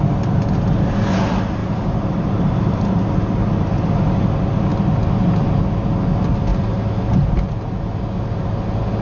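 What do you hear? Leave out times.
Ford Capri's engine and road noise heard from inside the cabin while driving, a steady low drone.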